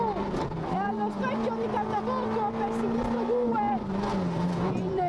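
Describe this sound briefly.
In-car sound of a Peugeot 106 rally car's four-cylinder engine driven hard on a special stage. The revs rise and fall with the corners.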